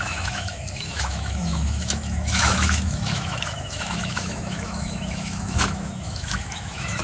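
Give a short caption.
Hands groping and sloshing through shallow muddy water.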